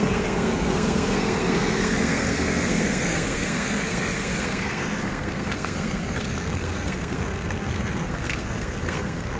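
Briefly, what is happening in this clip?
Steady outdoor rumble with a vehicle's engine passing.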